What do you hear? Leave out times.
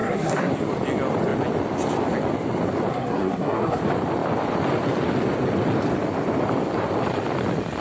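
Steady noise of a vehicle driving along an unpaved dirt and gravel road: engine and tyres on the loose surface, unbroken.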